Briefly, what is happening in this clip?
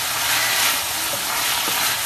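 Raw chopped chicken, ham and onion sizzling as they start to fry in a pan, stirred with a utensil.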